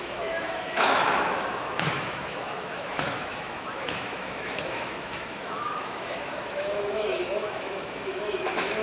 Union Station Ambience 001
Ambience inside Union station Chicago.